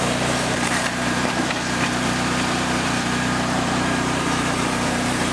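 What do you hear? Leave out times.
A small engine running steadily at one speed.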